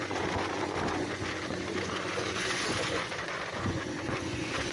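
Motorcycle engine running steadily while riding, with wind rushing over the microphone and road noise underneath.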